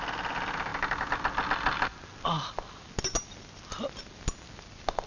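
A heavy door creaking open in one long rasping creak that stops about two seconds in. After it come scattered knocks and light metallic clinks, along with footsteps on wooden stairs.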